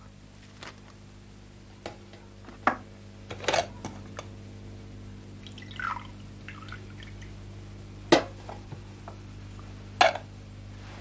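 Water poured from a vacuum flask into a cup, with several sharp clinks and knocks of the flask and cup. A steady low hum runs underneath.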